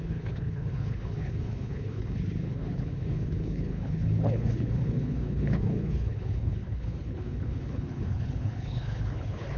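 Small motorcycle and scooter engines running steadily close by in a narrow street, a low engine hum of slow-moving traffic. There are brief faint voices, and a single sharp click about six seconds in.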